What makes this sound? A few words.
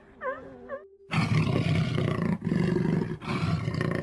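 big cat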